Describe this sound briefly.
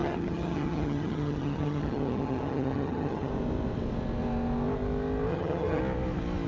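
2018 Yamaha R1 sportbike's 998 cc crossplane inline-four engine under way, heard from the rider's seat. Its pitch climbs and falls again and again as the rider opens the throttle, shifts up and rolls off.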